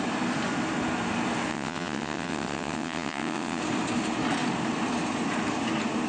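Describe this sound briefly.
JCB 3DX backhoe loader's diesel engine running steadily under load as the backhoe works, with a few sharp knocks and scrapes of the steel bucket against broken concrete.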